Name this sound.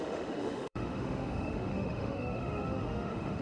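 subway train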